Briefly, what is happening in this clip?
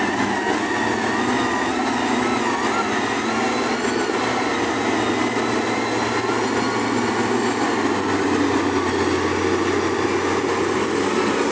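Motor grader working a crushed-rock road.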